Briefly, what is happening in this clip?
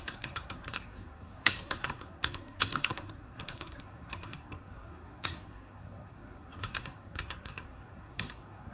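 Typing on a Royal Kludge RKH81 hot-swap mechanical keyboard fitted with RK Cyan switches: a fast, steady patter of keystroke clacks with two brief lulls.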